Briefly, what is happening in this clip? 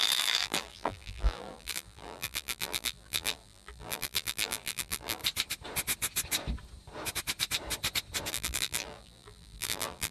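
Aerosol spray paint can spraying.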